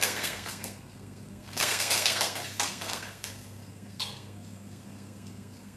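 Spice shaker being shaken, giving two bursts of rapid rattling ticks, a short one at the start and a longer one about two seconds in, followed by a single click a little after four seconds.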